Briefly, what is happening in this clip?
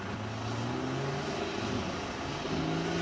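Pulling tractor's engine running at full throttle under load as it starts dragging the weight sled, its pitch rising and falling.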